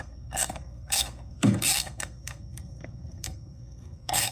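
Hand ratchet clicking in short strokes as a T30 Torx bolt set with thread-locker is worked loose, a few strokes about half a second apart with a pause partway through.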